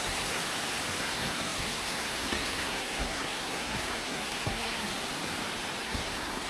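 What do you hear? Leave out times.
Waterfall cascading over rocks into the river: a steady, even rush of falling water.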